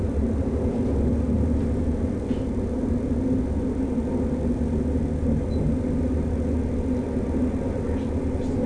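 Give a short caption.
Interior of an electric commuter train running at speed.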